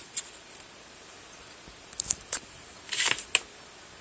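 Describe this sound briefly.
Stiff paper cutouts being handled and shifted by hand: scattered short rustles and clicks.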